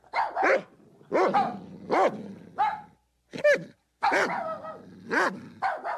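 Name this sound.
dog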